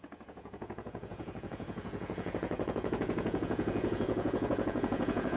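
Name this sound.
helicopter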